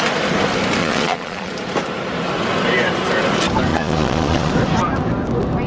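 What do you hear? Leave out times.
A plastic bag crinkling and rustling close to the microphone.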